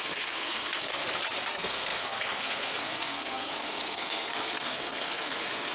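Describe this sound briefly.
Torrential wind-driven rain from a severe thunderstorm, a dense steady hiss with scattered sharp ticks of drops striking.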